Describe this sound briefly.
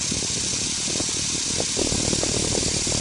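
Motorized Lego Technic car running across a wooden floor.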